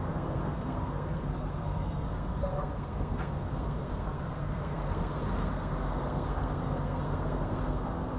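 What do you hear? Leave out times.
Semi truck's diesel engine idling steadily, a low, even hum, with a few faint clicks.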